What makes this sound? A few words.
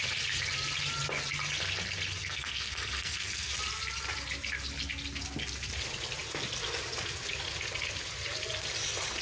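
frying fish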